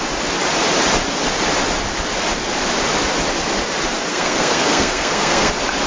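Steady rush of a flowing mountain creek: an even, unbroken hiss of running water.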